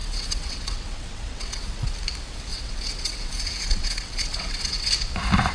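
Thin Bible pages being leafed through by hand, the paper giving off light crackles and ticks throughout, with a fuller rustle about five and a half seconds in.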